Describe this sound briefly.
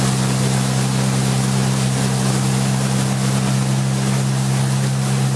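Motor launch's engine running steadily at cruising speed over water and wind noise.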